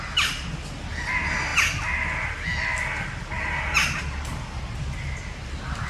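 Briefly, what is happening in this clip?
Crows cawing at irregular intervals: short, harsh calls, some in quick clusters, over a steady low rumble.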